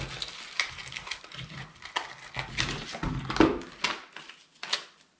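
Paper rustling and crinkling as a folded instruction leaflet and a small cardboard box are handled, with scattered light clicks and knocks and one louder thud about three and a half seconds in.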